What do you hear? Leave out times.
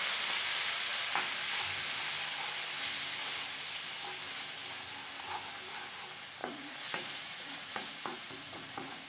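Onion-ginger-garlic masala sizzling in oil in a frying pan with water just added for the gravy, stirred with a wooden spatula that scrapes and taps the pan several times.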